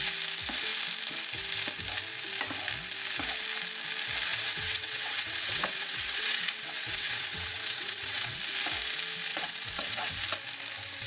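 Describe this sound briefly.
Wooden spatula stirring a potato, green pea and cashew filling in a frying pan: a steady sizzle with frequent scrapes and knocks of the spatula against the pan.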